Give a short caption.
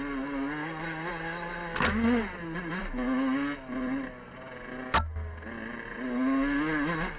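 Fantic 50 Scuderia's small two-stroke engine revving up and down over and over as the dirt bike rides a rough forest trail, with several sharp knocks from the bike jolting over bumps.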